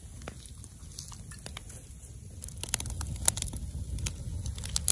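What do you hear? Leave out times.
Wood campfire crackling, with frequent sharp pops scattered throughout.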